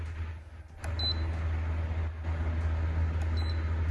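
Mistral 16-inch DC stand fan running at top speed 24 with a steady low rush of air. Its control panel gives two short high beeps as buttons are pressed, about a second in and near the end.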